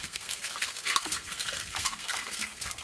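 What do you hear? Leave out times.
Live shrimp and small fish flicking and splashing in shallow water held in a cast net, with hands rummaging through the catch: a dense, rapid crackle of small splashes and clicks.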